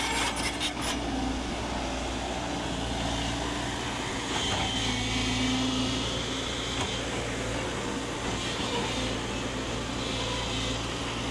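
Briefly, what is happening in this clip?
JCB JS140 tracked excavator's diesel engine running steadily.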